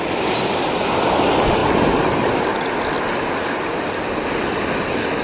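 Surf washing onto the beach: a steady rush that swells briefly about one and a half seconds in, then eases.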